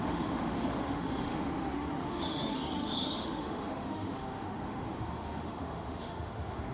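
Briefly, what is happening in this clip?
Light high-wing propeller aircraft's engine droning as it flies overhead, slowly fading.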